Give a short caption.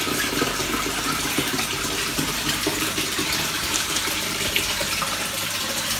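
Steady splashing and trickling of a paludarium's waterfall pouring into its water section.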